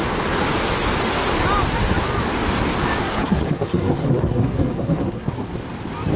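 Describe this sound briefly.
Ocean surf breaking and washing in on a beach.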